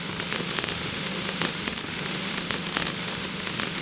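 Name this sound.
film noise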